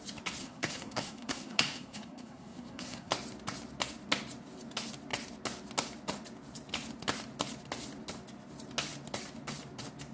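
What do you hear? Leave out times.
A deck of tarot cards being shuffled by hand.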